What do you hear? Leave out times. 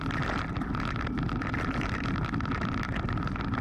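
Mountain bike riding fast over a rocky forest singletrack: a continuous rumble of tyres on stones with constant clattering and rattling of the bike, a steady high hum running underneath, and wind buffeting the action camera's microphone.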